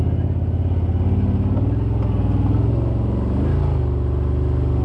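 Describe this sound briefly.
Can-Am Outlander 800 XT ATV's V-twin engine running through an HMF Swamp XL slip-on exhaust while riding, its revs rising and falling with the throttle.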